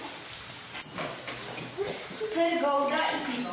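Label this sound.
voices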